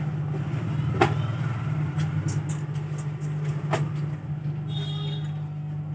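Steady low hum, with a few light clicks and taps as a bare phone motherboard is handled on a workbench.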